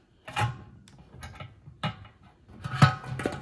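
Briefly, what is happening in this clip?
Irregular clicks, knocks and rubbing of parts as the fuel pump is unhooked on a North Star E420 EFI small engine. A few sharp knocks stand out.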